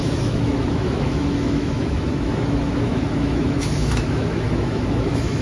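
Veneer mesh dryer line running with a steady, loud machinery drone and a faint recurring hum. Two brief hisses come about three and a half and five seconds in.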